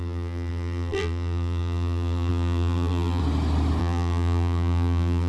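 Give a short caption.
Heavy truck engine straining slowly up a steep climb: a steady low drone.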